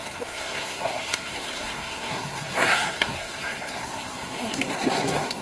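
Toilet tank draining through its flush valve after a flush. The water supply is shut off, so the tank empties without refilling.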